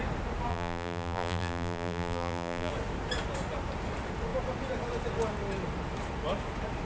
Lexington Ave Ambience.
Sounds of traffic, people walking, and workers unloading materials from a van.